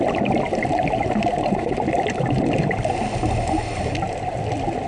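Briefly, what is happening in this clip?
Scuba diver breathing through a regulator underwater.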